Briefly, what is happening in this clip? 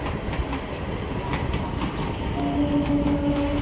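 Electric multiple unit (EMU) local train running past, its wheels rumbling and clattering steadily over the rails.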